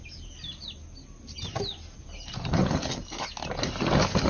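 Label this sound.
paper sack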